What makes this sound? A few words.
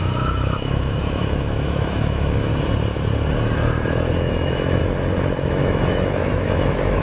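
multicopter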